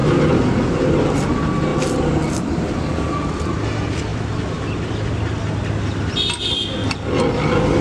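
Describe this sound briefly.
Street sugarcane juice crusher running: its flywheel-driven gears and rollers turn with a steady hum as cane stalks are fed through.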